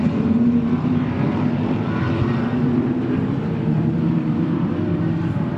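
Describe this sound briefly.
A pack of racing muscle cars approaching and passing in a close bunch, many engines running at once. The combined engine noise grows steadily louder.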